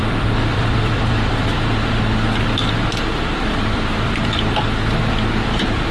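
A few light clicks and rattles of small parts handled in a car's engine bay, over a steady low hum.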